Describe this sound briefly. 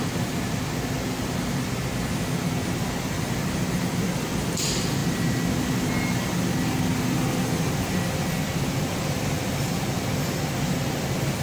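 Steady hum and fan-like noise from running machinery, with a few faint clicks.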